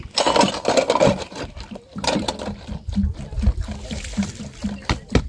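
Washing dishes by hand with water from a plastic jerrycan: water pouring and splashing, with many sharp clinks and knocks as the dishes and a plastic basket are handled.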